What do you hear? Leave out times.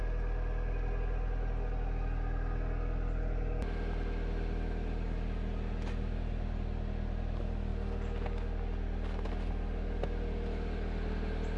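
2020 Subaru WRX's turbocharged flat-four engine idling steadily.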